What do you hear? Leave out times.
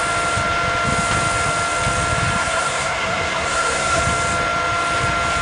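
Wood lathe running with a steady whine while abrasive paper is held by hand against the spinning face of a laminated wood platter, giving a hiss that drops out briefly a few times as the paper is lifted or moved.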